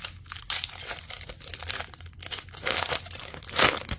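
Plastic wrapper of an O-Pee-Chee Platinum hockey card pack being torn open and crinkled by hand: irregular rustling crackles, the sharpest about four seconds in.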